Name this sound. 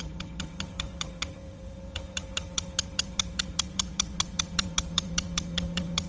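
ticking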